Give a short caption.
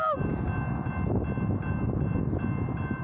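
Railroad crossing warning bell dinging steadily over a low rumble as the signal lights flash: the warning that a train is approaching.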